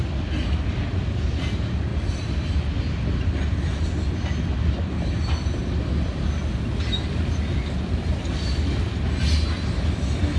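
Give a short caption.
Freight cars of a Dakota, Missouri Valley and Western train rolling steadily past: a continuous low rumble of wheels on rail with scattered clicks over the joints.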